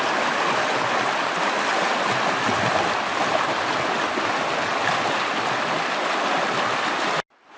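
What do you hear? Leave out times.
Shallow river rapids rushing over rocks.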